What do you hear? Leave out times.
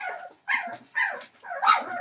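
A litter of three-week-old Entlebucher Mountain Dog puppies squealing and whining in many short, overlapping calls, some sliding up and down in pitch.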